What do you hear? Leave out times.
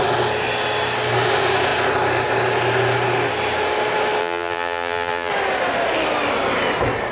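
Festool track saw running and ripping through a wooden panel along its guide rail, a steady whine under the noise of the cut.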